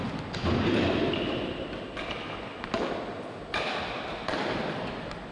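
Badminton rackets striking a shuttlecock: several sharp hits about a second apart, with short high squeaks of trainers on the sports hall floor, over a steady hiss.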